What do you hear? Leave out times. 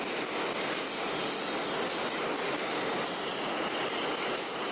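A New York City subway R160 train running out of the station into the tunnel. Its steel wheels make a steady rumbling clatter on the rails, with high-pitched wheel squeal coming and going over it.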